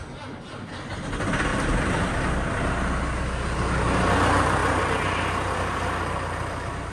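Diesel tractor engine cold-starting at minus 15 degrees with two jump packs boosting the battery. It fires right away, gets louder over the first couple of seconds, then runs on steadily, easing off slightly toward the end.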